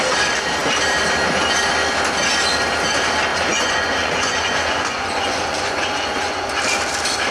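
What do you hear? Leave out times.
Diesel freight train led by a GP39-2 locomotive rolling slowly past, with a heavy-duty flatcar's wheels clicking over the rail joints.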